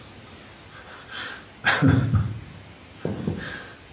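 A man chuckling in short bursts, the loudest about two seconds in and a softer one about a second later.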